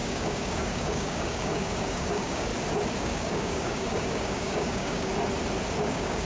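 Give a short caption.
Iron ore processing plant machinery running: a loud, steady din of crushed ore rattling through a rotating drum, screens and conveyors, with water spraying onto the ore.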